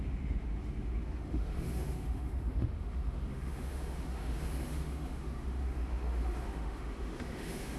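Car driving on a city road: a steady low engine and road rumble, with a few brief hissing swells from passing traffic about two seconds in, midway and near the end.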